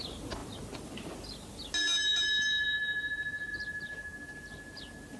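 A metal bell struck once about one and a half seconds in, ringing with a pulsing tone that slowly fades over about four seconds. Faint bird chirps are heard throughout.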